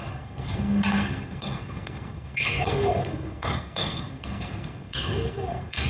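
A plastic spoon scraping and tapping against a ceramic plate and bowl as grated cucumber is scraped off: a series of light clinks and short scrapes, about eight in all.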